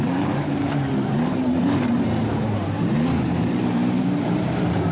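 Several six-cylinder demolition derby car engines running and revving at once, their pitches rising and falling and overlapping as the cars manoeuvre.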